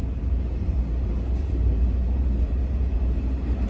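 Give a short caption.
Steady low rumble inside a moving passenger coach of the steam-hauled SL Hitoyoshi train, from its wheels running on the rails, with a few faint clicks.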